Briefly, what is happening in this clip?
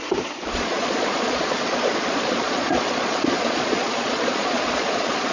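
A tool striking wood.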